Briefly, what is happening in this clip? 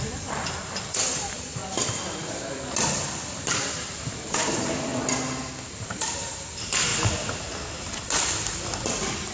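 Badminton rackets striking shuttlecocks in a repeated feeding drill.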